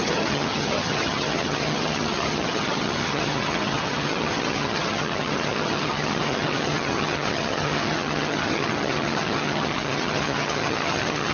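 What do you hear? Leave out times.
Heavy rain falling steadily.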